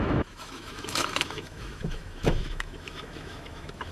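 Chewing with the mouth close to the microphone: scattered wet clicks and smacks over a faint low rumble. The louder background cuts out about half a second in.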